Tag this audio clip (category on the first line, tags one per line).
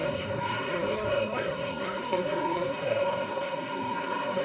Soundscapes > Other
away
background
bells
celebratory
distant
far
Greek
Orthodox